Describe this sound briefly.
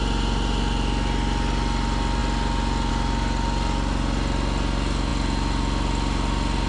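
The engine of an AGT Industrial LRT23 mini skid steer idling steadily.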